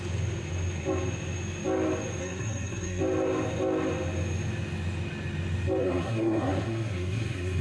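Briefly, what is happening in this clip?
CSX GE ES44AH diesel-electric locomotive approaching, its air horn played in a show of about eight short and longer blasts at irregular spacing. Under the horn the locomotive's diesel rumble grows louder as it nears.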